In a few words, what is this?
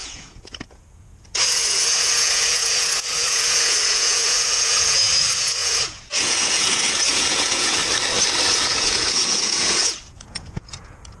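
angle grinder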